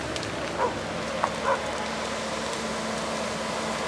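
Steady hiss with a few short distant calls about a second in, and a low steady hum that sets in about two seconds in.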